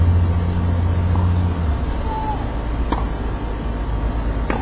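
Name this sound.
traffic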